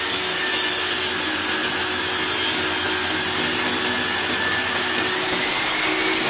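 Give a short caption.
Bench table saw running and ripping a wooden board along its fence.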